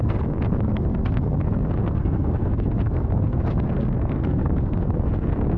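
Heavy wind buffeting the microphone on a fishing boat running fast across open water, with the motor and the rush of the wake beneath it. It cuts off suddenly near the end.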